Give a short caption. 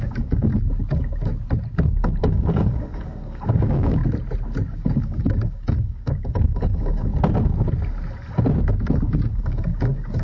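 Water splashing and washing along the hull of an Edon TS515 sculling boat as it is rowed, with wind on the microphone.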